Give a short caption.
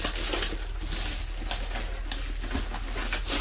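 Paper and plastic packaging crinkling and rustling as a rolled diamond-painting canvas is handled and laid on a table, with many small crackles throughout.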